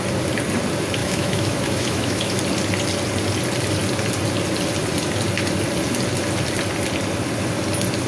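Sliced onions frying in hot mustard oil in a small kadhai: a steady sizzle with scattered crackles as they brown for the tadka.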